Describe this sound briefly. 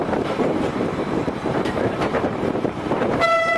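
A DEMU commuter train running along the track, heard from beside the carriage, with scattered clicks over its steady running noise.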